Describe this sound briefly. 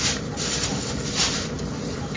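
Domestic cat eating wet food from a ceramic bowl: irregular wet chewing and licking sounds.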